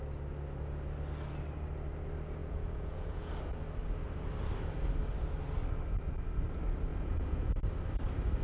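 A motorbike running under way, heard from the rider's seat, with steady low engine and road noise that grows gradually louder toward the end.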